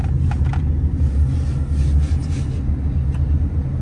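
Steady low rumble of a moving car heard from inside the cabin, with a few faint clicks in the first second.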